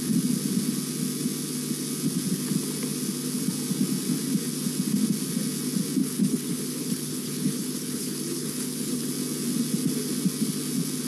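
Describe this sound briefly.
A steady low hum with faint, irregular low thumps scattered through it.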